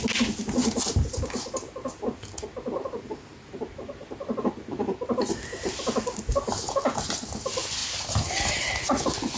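A ferret making rapid soft clucking sounds (dooking) while scrabbling in a fleece blanket and pattering on a wooden floor, with a sharp knock about half a second in.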